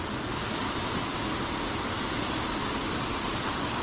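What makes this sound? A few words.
waterfall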